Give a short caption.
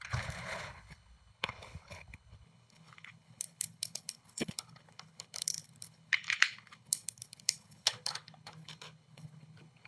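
Irregular clicks, taps and short scrapes of hand-tool work on a Briggs & Stratton lawn mower engine as the two carburetor mounting bolts are undone.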